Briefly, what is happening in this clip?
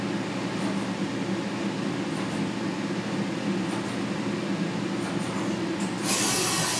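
CNC vertical mill running steadily while peck-drilling a small hole in stainless steel.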